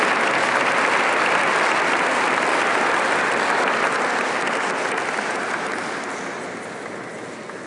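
Audience applauding in a highly reverberant concrete church, the clapping thinning out and dying away over the last few seconds.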